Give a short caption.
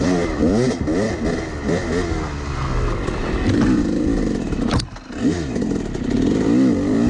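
Yamaha 250 two-stroke dirt bike engine revving up and down as the rider opens and closes the throttle over a rough trail.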